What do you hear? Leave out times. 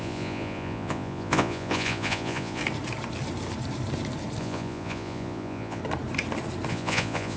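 Scattered clicks and taps as an Asus GL502VT laptop's plastic bottom cover is pressed into place by hand and its screws are refitted with a screwdriver. The clicks come singly and in quick little clusters.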